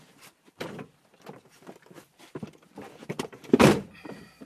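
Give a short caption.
Clatter of knocks, rustling and metallic jingling as a dog climbs onto a car seat and a person settles in beside it.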